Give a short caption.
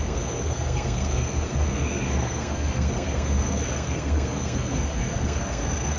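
Crickets trilling as one steady, unbroken high-pitched tone, over a faint hiss of outdoor background noise.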